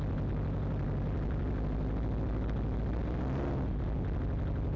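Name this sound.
motorcycle engine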